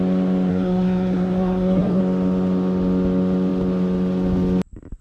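Small outboard motor driving an aluminium boat at steady throttle: a loud, even drone that holds one pitch. It cuts off abruptly near the end, leaving a few faint knocks.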